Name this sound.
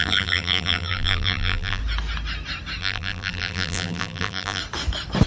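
laughter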